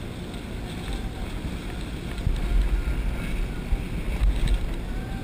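Water washing and splashing around an elephant wading through a shallow stream, under a low rumble of wind and bumping on the camera that swells about halfway through. There is one sharp knock a little before the end.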